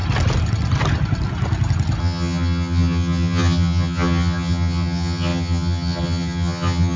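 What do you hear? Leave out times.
Motorcycle engine running steadily at low speed.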